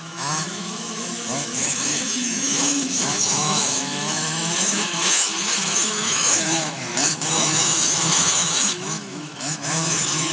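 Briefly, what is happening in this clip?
Several 1/5-scale gas-powered Losi RC cars' small two-stroke engines revving as they race, each engine's pitch constantly rising and falling and overlapping with the others, now and then dropping away briefly.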